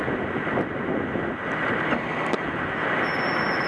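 Tow truck running while it winches a crashed pickup up a steep embankment, with high squeaking from the towing rig. A single sharp click about two and a half seconds in, and a thin high squeal joins about three seconds in.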